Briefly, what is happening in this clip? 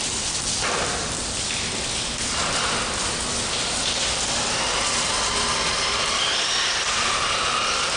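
Brushless electric motor of an RC truck running on a 2S LiPo, whining and rising and falling in pitch with the throttle.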